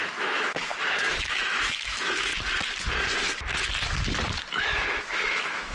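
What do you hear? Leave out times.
Wind on a body-worn action camera's microphone, with scuffs of hands and shoes on rock and breathing as a climber scrambles down a rocky ridge.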